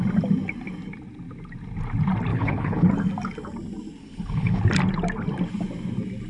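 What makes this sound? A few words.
diver bubbles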